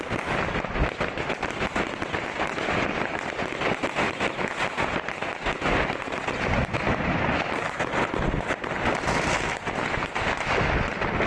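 Dense, continuous barrage of fireworks: many overlapping bangs and crackles going off without a pause.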